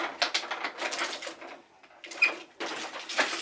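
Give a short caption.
Hard plastic toy fire truck being handled.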